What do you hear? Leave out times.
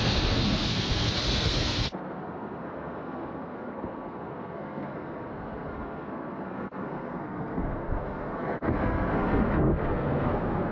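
Whitewater rapids rushing and splashing close by as a kayak runs through them.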